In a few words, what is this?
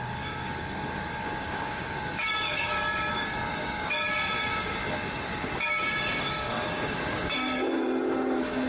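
steam locomotive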